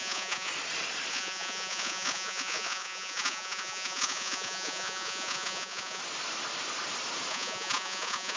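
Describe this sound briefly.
Plasma cutting torch on a CNC table running a cut through metal plate: a loud, steady hiss of the arc and its compressed-air jet, with a few brief dips along the way.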